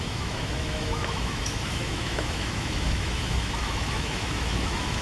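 Steady outdoor background noise, a low rumble under an even hiss, with a few faint short chirps about a second in and again near the end.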